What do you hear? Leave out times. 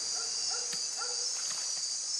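Steady, high-pitched chorus of night insects, with fainter short calls repeating lower down.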